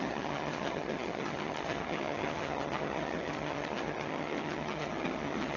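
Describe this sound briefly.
West Coast Railway charter train passing through, its locomotive taken for a Class 47 diesel.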